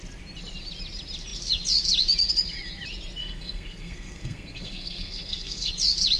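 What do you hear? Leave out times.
Birdsong.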